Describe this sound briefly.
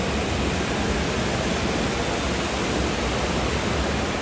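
Steady hiss of falling rain.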